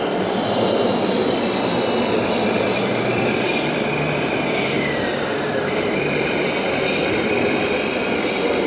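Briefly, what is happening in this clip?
High whine of the small electric motors and hydraulic pumps of radio-controlled model machines, rising and falling in pitch as they work, over a steady hiss of background noise.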